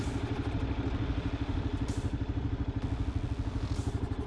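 Motorcycle engine running steadily under way, heard close up from the bike itself, with an even pulsing beat.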